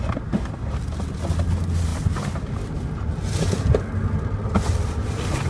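Heat gun running with a steady low hum while shrinking heat-shrink tubing onto crimped wire ends, with light rustling and a few handling clicks.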